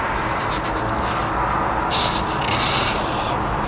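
Marker pen rubbing on sketchbook paper as a small shape is coloured in. The strokes are faint and come in short spells, about a second in and again from about two to three and a half seconds.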